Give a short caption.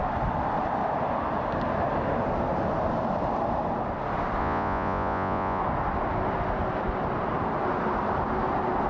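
Steady motorway traffic: tyre roar and engines of cars and lorries driving past. The noise swells and eases as vehicles come and go.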